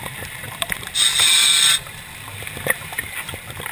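Underwater sound on a reef dive: a low rumble with scattered faint clicks, and a little over a second in a short hiss lasting under a second, a scuba regulator delivering an inhaled breath.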